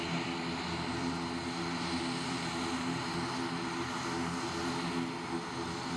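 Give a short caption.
An ATR72-600 turboprop's two Pratt & Whitney PW127M engines running at taxi power: a steady propeller drone made of several held tones over a rushing hiss.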